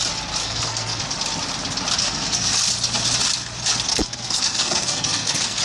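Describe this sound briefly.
A vehicle engine idling steadily.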